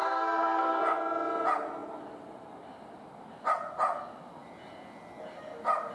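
An approaching train's air horn sounds a chord of several notes that cuts off under two seconds in, leaving a low rumble from the train. Then a dog barks, two quick barks, and again two quick barks near the end.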